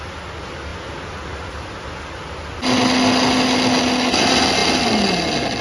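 Electric mixer-grinder starts suddenly about two and a half seconds in and runs loudly with a steady hum, grinding fresh mint leaves into the spice paste for chutney. After a click about a second and a half later, its pitch falls steadily as the motor winds down.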